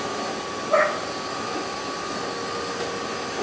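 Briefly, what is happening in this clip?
A gas burner being lit.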